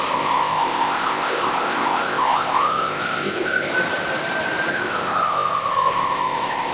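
A siren wailing, its pitch sliding slowly down, then up and holding, then down again near the end, over a steady background hiss.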